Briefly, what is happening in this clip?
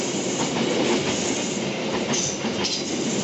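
Passenger coaches of the KA Mutiara Selatan express train passing close by on the adjacent track: a loud, steady rush of wheels on rail with a rapid run of clicks and clatter as the wheels cross the rail joints.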